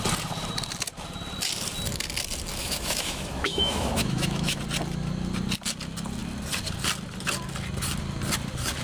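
Fresh banana leaves being torn and stripped from their midribs by hand: a run of crackling, ripping and rustling, with water splashing off a leaf at the start.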